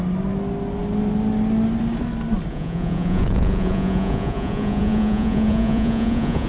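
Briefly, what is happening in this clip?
2023 Honda Civic Type R's stock turbocharged 2.0-litre four-cylinder heard from inside the cabin under hard acceleration. The engine note climbs in steps, each rise cut by a drop at a gear change.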